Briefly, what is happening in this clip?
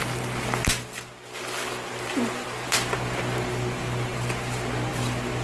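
Plastic bubble wrap being handled and picked open by hand: faint crinkling with a few sharp clicks.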